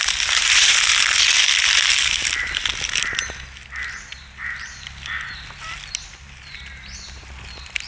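Dry fallen leaves and grass crunching and rustling for the first two seconds or so. After that, a bird calls in a run of short repeated notes, a little more than one a second.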